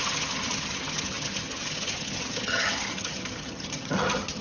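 Dosa batter sizzling on a hot, ghee-greased griddle as a ladle spreads it, a steady crackling hiss, with a short clatter about four seconds in.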